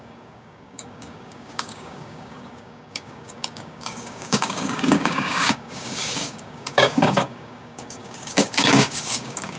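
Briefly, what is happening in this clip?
Scissors slitting the packing tape on a sealed cardboard shipping box.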